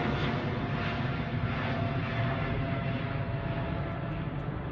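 Jet airliner's engines heard overhead as it climbs away: a steady rumble that slowly grows fainter and duller toward the end.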